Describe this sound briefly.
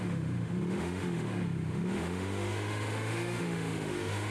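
Honda Vario scooter's single-cylinder engine revving through an aftermarket SKR racing muffler.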